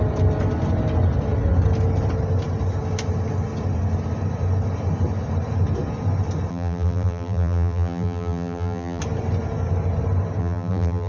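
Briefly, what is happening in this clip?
John Deere 1910G forwarder heard from inside the cab: the diesel engine runs steadily with a low hum while the crane works the grapple, with a wavering whine and a few short knocks.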